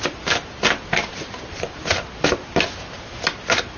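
A deck of oracle cards being shuffled by hand: a run of short card snaps at irregular spacing, about three a second.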